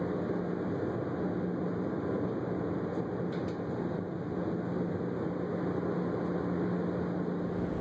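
Steady rumble of an underground airport shuttle train running through its tunnel, with a constant low hum. The sound changes character about seven and a half seconds in.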